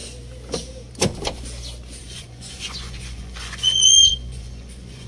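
Truck cab's grille release lever pulled: a couple of clicks and a sharp clunk in the first second and a half, as the freshly lubricated grille lock releases. About four seconds in comes a short, high whistling chirp, over a steady low hum.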